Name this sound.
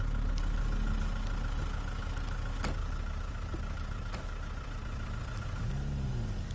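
jeep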